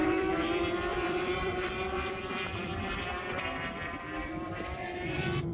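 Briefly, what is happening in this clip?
BMW S1000RR inline-four sportbike engine running hard at high revs.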